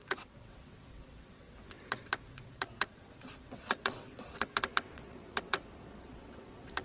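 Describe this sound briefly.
A series of sharp clicks.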